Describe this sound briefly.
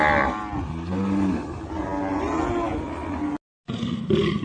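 A cow mooing.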